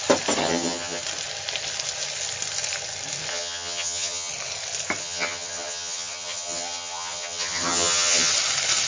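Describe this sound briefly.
Sliced onions sizzling as they go into hot mustard oil in an aluminium pressure cooker.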